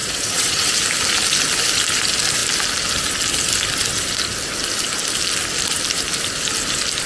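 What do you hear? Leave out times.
Food frying and sizzling steadily in cast-iron cookware, a continuous hiss with many fine crackles and pops.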